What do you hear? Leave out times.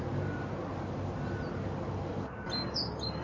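Male great tit singing its repeated two-note phrase.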